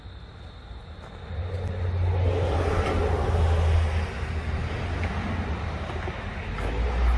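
A road vehicle going by: a low rumble and rushing noise swell about one and a half seconds in and slowly ease off, and a second low rumble rises near the end.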